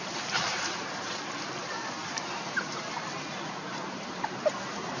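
Steady outdoor background hiss, with a few short, faint high chirps and small clicks scattered through it.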